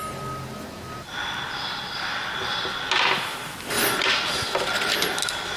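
Plastic being handled on a wooden table: a clear plastic filter case opened and a PVC tube set down, giving several sharp clicks and taps from about two and a half seconds in, over a faint steady hum.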